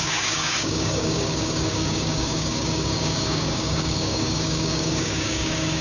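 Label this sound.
vacuum cleaner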